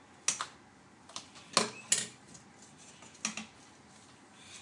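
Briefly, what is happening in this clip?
Irregular clicks and knocks of a plastic makeup compact and brush being handled on a countertop by small hands: the brush tapping in the compact and the case clacking on the counter. They come in small clusters.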